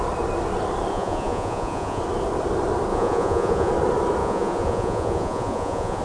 Glorieta, NM, so called USA - Glorieta morn